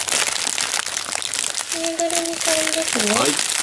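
Clear plastic bag crinkling continuously as hands handle it and pull it open.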